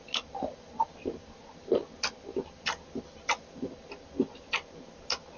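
Close-miked chewing of crisp unripe green mango: a run of short sharp crunches, about two or three a second.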